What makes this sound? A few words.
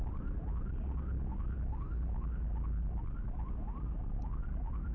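siren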